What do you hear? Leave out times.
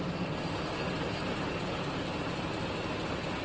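Heavy diesel engine of earthmoving machinery running steadily.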